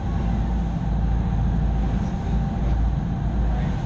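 Tour boat underway, heard from inside its cabin: a loud, steady low rumble of the engine and of water rushing past the hull.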